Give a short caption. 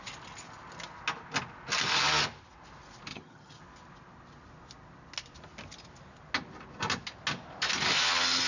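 A power driver runs briefly.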